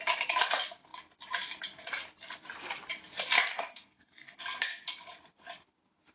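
A hand rummaging through a box of toiletry bottles and small containers, the items clinking and knocking against each other in quick, irregular clatters that die away about five and a half seconds in.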